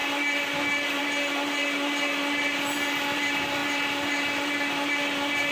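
Vertical milling machine running, its helical end mill cutting along a welded metal edge under coolant: a steady mechanical hum with a constant tone over an even cutting noise.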